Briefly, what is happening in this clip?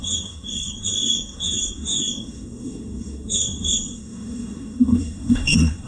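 Female green-winged saltator (trinca-ferro) calling: a quick series of about nine short, high, down-slurred notes.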